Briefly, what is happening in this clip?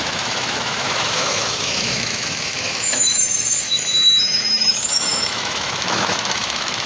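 Automated side-loader garbage truck running as it works the street, its diesel engine steady while the lifting arm's hydraulics raise and dump carts into the hopper.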